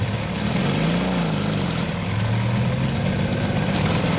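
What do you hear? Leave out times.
Heavy motorcycle engine running, its pitch rising and falling in gentle throttle blips as the rider balances the bike on a log seesaw.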